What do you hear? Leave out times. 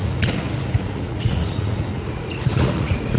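Volleyball being struck and bouncing on the court.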